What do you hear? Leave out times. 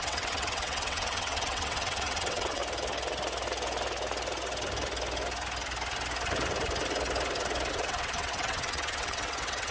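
2007 Nissan Cabstar truck's four-cylinder diesel engine idling steadily, heard close up in the open engine bay.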